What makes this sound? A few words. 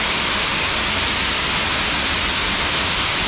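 steam locomotive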